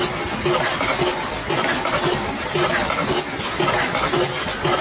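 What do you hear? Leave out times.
Screw-making machine cutting steel wire into screw blanks, running with a fast, even mechanical clatter of repeated strokes.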